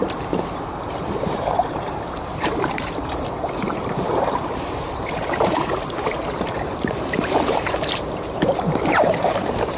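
Double-bladed kayak paddles dipping and pulling through the water, with irregular splashes and drips off the blades. Light wind rumbles on the microphone.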